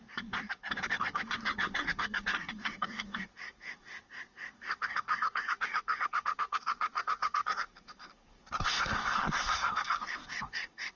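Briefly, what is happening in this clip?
Ducks quacking in rapid, continuous chatter.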